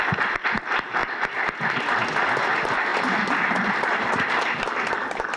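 Audience applauding: many hands clapping in a dense, steady patter that starts right away and dies down near the end.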